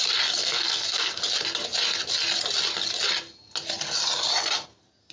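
Metal spoon scraping and clinking against a metal kadhai as a thick milk-powder peda mixture is stirred continuously over low heat to thicken it. The stirring stops briefly about three seconds in and again near the end.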